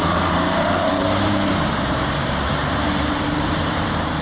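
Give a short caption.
A motor vehicle driving past.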